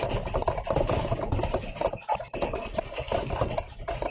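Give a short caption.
A house shaking in an earthquake: a steady rumble with many quick knocks and rattles, heard through a security camera's microphone.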